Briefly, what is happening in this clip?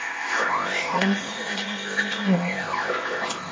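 Stepper motors of a DIY CNC router whining as the axes move: a few moves that rise in pitch as they speed up, hold a steady tone and ramp back down.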